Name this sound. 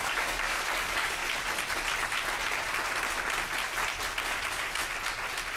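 applause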